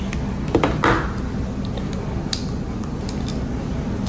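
Small LEGO plastic pieces clicking as they are handled and pressed together: a few light clicks, then a sharp snap about a second in, and another snap near the end.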